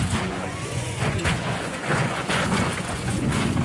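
Sound of rally-stage crash footage: a rally car on a gravel road heard through heavy wind buffeting on the microphone, in irregular gusts.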